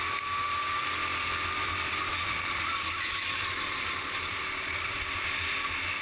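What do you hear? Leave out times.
Racing kart engines heard from on board, running hard with the pitch rising as the kart accelerates and falling back between straights.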